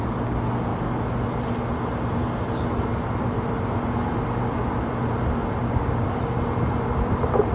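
Steady low hum over outdoor background noise, with no train passing.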